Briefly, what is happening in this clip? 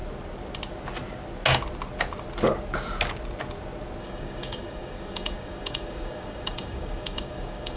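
Scattered clicks of a computer mouse and keyboard, irregular and spaced out.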